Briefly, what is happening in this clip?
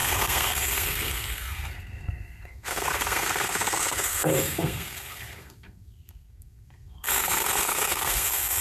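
A Saker 4-inch cordless mini chainsaw cutting small branches.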